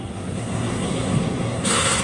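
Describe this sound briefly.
Clinks and knocks of metal tools and engine parts being handled during motorcycle engine work, over a steady low hum.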